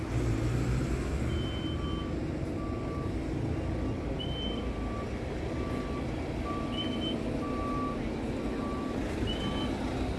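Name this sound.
reversing alarm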